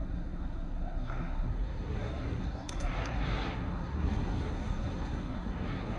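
Steady low rumble of road traffic, with a few sharp clicks and a brief rustle about three seconds in.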